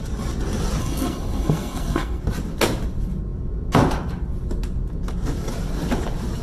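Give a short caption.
A large cardboard shipping box being unboxed: scattered sharp snaps and knocks as the plastic packing straps are cut and pulled free.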